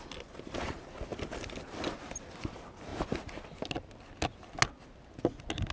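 Rope and sailcloth rustling as mainsail lines are handled, then a run of sharp metal clicks and taps from pliers working a shackle pin, several in the last few seconds.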